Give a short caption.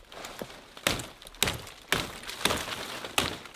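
A blade chopping into the crown of a cọ fan palm to cut out the edible palm heart.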